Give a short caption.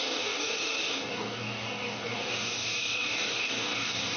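A turning gouge cutting green arbutus on a running wood lathe: a continuous scraping, shaving sound over the steady hum of the lathe motor. The cutting eases off briefly a few times as the tool is lifted or moved.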